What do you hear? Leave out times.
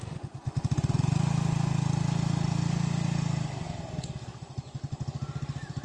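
A small motor scooter's engine runs.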